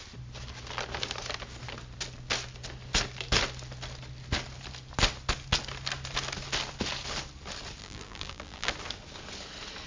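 Newspaper sheets crinkling and rustling as they are peeled off the top of a worm bin, with irregular crackles from the dry leaf bedding being handled beneath.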